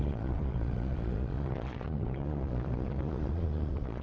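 Wind buffeting the microphone on a moving two-wheeler, over steady engine and road rumble. A large truck passes close alongside near the end.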